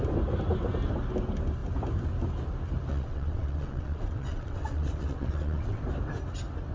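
Heritage railway passenger carriage rolling along the track: a steady low rumble of wheels on rail, with a few light clicks in the second half.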